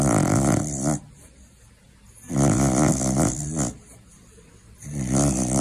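Cocker spaniel snoring loudly in its sleep: three long snores about two and a half seconds apart, each lasting just over a second, with quiet breaths between them.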